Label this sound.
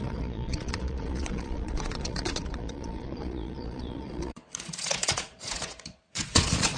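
paper bag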